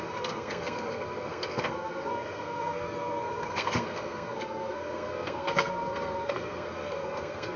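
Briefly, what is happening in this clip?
JCB 3DX Super backhoe loader's diesel engine running under load as the backhoe arm works, with a steady whine that wavers and dips slightly in pitch.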